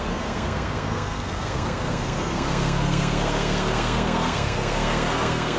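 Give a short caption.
City street traffic: cars going past.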